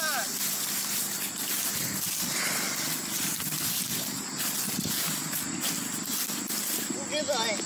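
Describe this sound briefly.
Outdoor ambience: faint, indistinct voices now and then over a steady high insect drone, with a few sharp knocks of handling.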